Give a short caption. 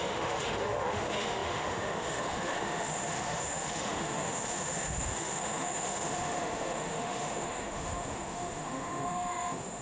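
South Western Railway electric multiple unit passing by.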